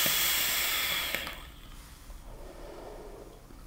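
Steady hiss of air being drawn through a vape's Wasp Nano dripping atomizer during a long inhale. It fades out about one and a half seconds in, then near silence while the vapour is held.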